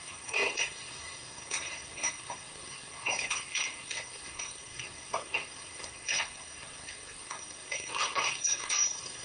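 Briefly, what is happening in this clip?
Scattered light clicks and clinks of a chainsaw's plastic and metal parts being handled, in irregular clusters with a louder knock now and then.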